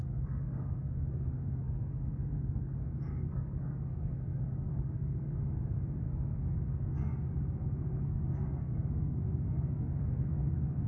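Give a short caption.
Low, steady engine rumble of an approaching diesel locomotive, growing slowly louder as the train draws nearer at low speed.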